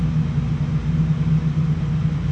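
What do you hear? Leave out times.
Steady low background hum with a few held tones, unchanging throughout.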